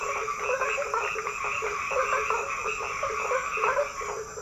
Behind the church, in the small village of Praia do Sono, toads are singing. Beach in background very far away...
Recorded by a MS Setup Schoeps CCM41+CCM8 in a Zephyx Windscreen by Cinela
Recorder Sound Devices 633
Sound Reference: BRA170219T10
19 February, 23:00